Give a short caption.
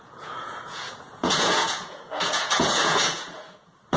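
Punches landing on a hanging heavy punching bag: a quiet start.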